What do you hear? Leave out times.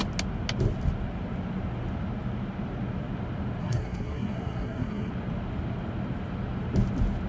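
Steady road and engine noise inside a moving car's cabin, with a low hum.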